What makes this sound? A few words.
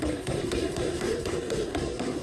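power hammer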